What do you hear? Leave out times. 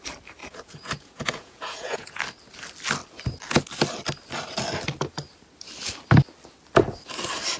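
Large chef's knife slicing raw beef on a wooden cutting board: scattered scraping strokes and light clicks.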